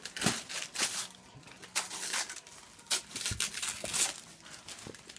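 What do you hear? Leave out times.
Gift wrapping paper and tissue paper crinkling and tearing in a string of short bursts as presents are unwrapped.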